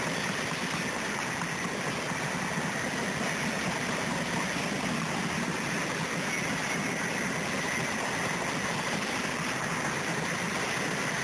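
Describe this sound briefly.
Freight train of covered hopper cars rolling past close by: a steady rumble of steel wheels on rail, with a faint high whine running under it.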